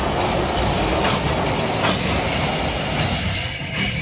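Narrow-gauge diesel locomotive rolling slowly past close by, its engine running and its wheels clicking over the rail joints. The sound eases off near the end as it moves on.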